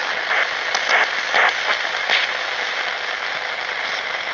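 Shortwave static hissing from a Sangean portable radio's speaker as it is tuned up through around 14 MHz between stations, with a few short crackles in the first couple of seconds.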